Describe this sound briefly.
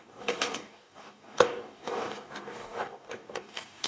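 Small plastic toy fingerboards being set down and pushed about on a tabletop: a run of light clicks and taps from the plastic boards and wheels.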